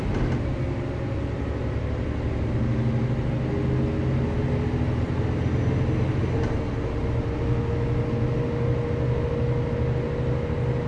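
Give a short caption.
Mercedes-Benz O405GN² articulated bus's diesel engine.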